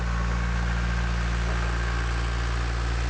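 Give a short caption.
Volvo Penta D2-55 four-cylinder marine diesel idling steadily just after an oil change, running smoothly: "as sweet as a nut".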